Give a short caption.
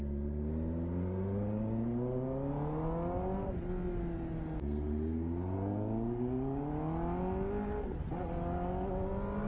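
Kawasaki ZX-10R's inline-four engine through an Arrow aftermarket exhaust, accelerating hard: the pitch climbs, drops sharply at each upshift and climbs again.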